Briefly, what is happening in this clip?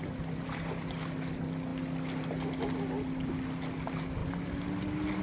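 A boat motor running steadily with a low hum.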